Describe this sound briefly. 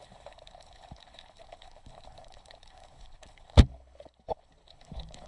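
Water moving around a submerged camera on a night snorkel dive: a steady watery hiss with small clicks and pops.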